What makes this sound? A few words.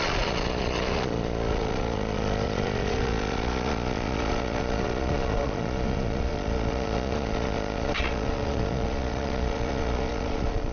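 propane torch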